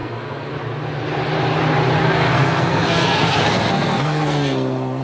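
Rally car running hard on a special stage, its engine note holding steady under the rush of tyres and exhaust as it comes closer and passes. The sound swells to its loudest about two to three seconds in, then eases, and the engine note drops slightly about four seconds in.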